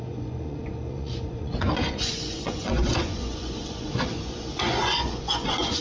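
Metal spatula scraping and tapping against a frying pan as a pancake is loosened and flipped: a string of sharp clicks and scrapes starting about one and a half seconds in, over a steady low hum.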